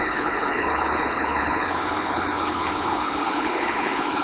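Handheld hair dryer running steadily, blowing hot air close onto a self-adhesive screen patch to set its adhesive.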